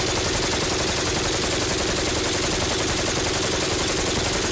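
Kalashnikov RPK light machine gun firing one long unbroken automatic burst, about ten shots a second. The gun is overheated, some 700 rounds into continuous firing, with smoke pouring off it and its wooden parts burning.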